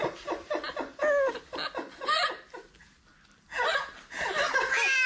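Laughter in quick repeated bursts, a short pause, then a high-pitched voice sliding downward in pitch near the end.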